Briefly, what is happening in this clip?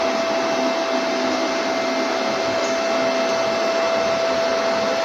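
Stepper motors of a 1000x650 CNC router jogging the gantry along the Y axis: a steady whine at one pitch over an even mechanical whirr.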